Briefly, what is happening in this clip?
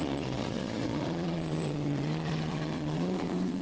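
Off-road vehicle engine revving up and down again and again.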